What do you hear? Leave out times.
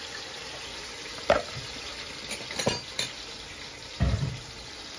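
Seasoned chicken pieces frying in hot oil in an aluminium pot, a steady sizzle.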